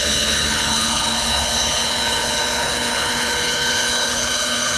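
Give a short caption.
Several radio-controlled model helicopters with smoking nitro engines running together as a high whine.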